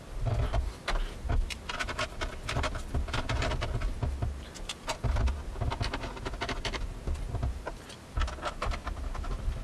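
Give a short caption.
Plastic router antennas being screwed by hand onto their threaded metal connectors: irregular clicks, taps and scraping of plastic on metal.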